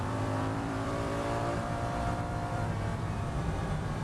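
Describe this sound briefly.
Aston Martin N24's 4.3-litre V8 race engine, heard from inside the cockpit, pulling hard through the gears. The revs climb and drop back at each upshift.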